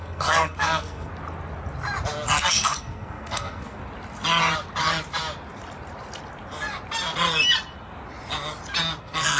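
Domestic geese honking: about five bursts of short, repeated honks, spaced roughly two seconds apart.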